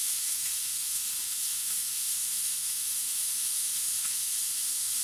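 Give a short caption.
Sliced pork belly with onion and garlic sizzling steadily in hot oil in a non-stick frying pan while being stirred with a wooden spatula.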